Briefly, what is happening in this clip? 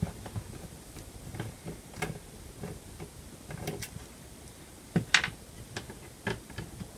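Hand screwdriver turning small screws in the metal chassis of a Quick Disk drive: faint, irregular clicks and ticks of the tip in the screw heads and the metal.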